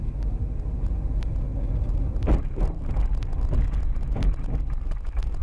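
Car on the move, a steady low road and engine rumble as picked up by a dashcam microphone, with scattered light knocks and rattles and a louder cluster of them about two and a half seconds in.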